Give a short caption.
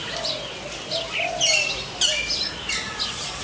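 Several birds chirping and calling together, high quick chirps over some lower warbling calls.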